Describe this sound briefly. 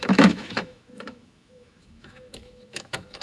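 Handling noise of hand work inside a truck camper shell: irregular clicks, knocks and scrapes as small metal brackets, screws and a wooden board are handled against the shell's frame.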